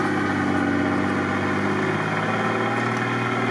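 Lada Niva engine running at a steady speed while its mechanical winch pulls the car slowly up through the brush.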